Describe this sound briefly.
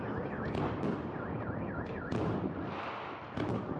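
Aerial fireworks shells bursting in a continuous barrage.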